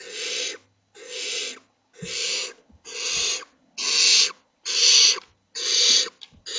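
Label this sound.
owl chick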